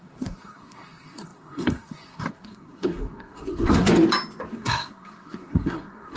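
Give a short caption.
Irregular clunks and scrapes from the Rima RS31G sawmill's metal sawhead frame being shoved and rocked onto its track rails.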